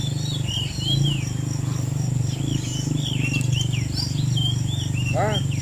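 Outdoor birds chirping over and over in short arched notes, over a faint steady high insect buzz and a steady low hum. A brief falling call comes about five and a half seconds in.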